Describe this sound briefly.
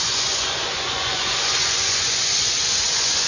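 Backpack vacuum cleaner running steadily.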